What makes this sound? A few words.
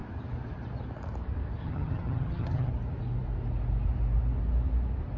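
train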